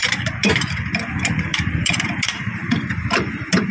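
A run of sharp, irregular clicks, several a second, over a low steady hum.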